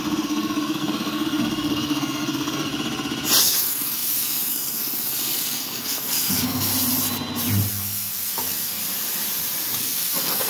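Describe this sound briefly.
Langmuir Systems MR-1 CNC mill cutting an aluminium part, a steady whine of several tones.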